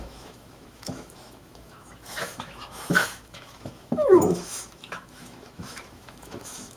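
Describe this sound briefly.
Small dogs, a Shih-tzu/Maltese and a Yorkie/Maltese mix, panting and whimpering in an excited greeting.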